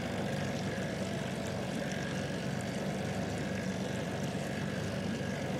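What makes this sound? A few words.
engine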